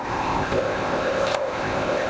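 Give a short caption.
A steady mechanical hum runs throughout.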